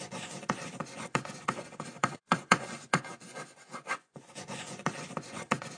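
A pen scratching across paper in short strokes, with frequent sharp taps and clicks, in three stretches cut abruptly together.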